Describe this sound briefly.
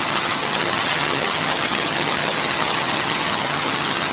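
Steady rush of a waterfall and the stream below it tumbling over boulders.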